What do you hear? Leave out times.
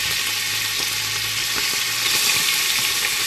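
Sliced turkey sizzling steadily in hot oil in a stainless steel pot.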